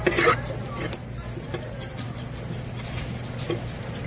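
Knife and hands working a fish on a cutting board while cleaning gizzard shad: scattered short taps and scrapes, the loudest just under half a second in, over a steady low hum.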